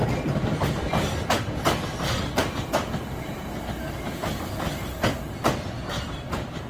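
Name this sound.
train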